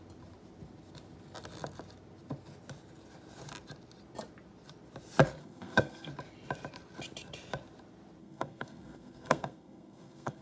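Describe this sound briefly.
Irregular metallic clicks and scrapes of a hand tool working at the lid of a tin can, trying to cut it open.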